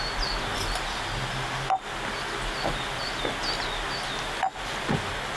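Metal plates and cups being set down on a tabletop: two sharp clacks, about two and four and a half seconds in, with fainter knocks between and after. Faint bird chirps repeat in the background.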